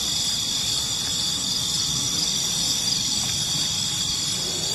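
Steady outdoor insect chorus: a high-pitched ringing of several overlapping unbroken tones. It cuts off abruptly at the very end.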